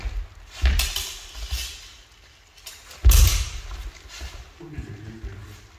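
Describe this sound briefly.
Spadroon fencing in a sports hall: feet thumping on the wooden floor and steel blades clashing and scraping, in a few sudden bursts that echo in the hall.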